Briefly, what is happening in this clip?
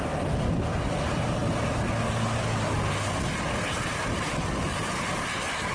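Moving vehicles on a road: steady engine and road noise.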